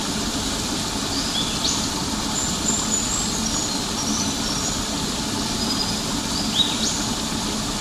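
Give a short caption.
Creek water babbling over rocks into a pool, a steady hiss, with birds calling now and then.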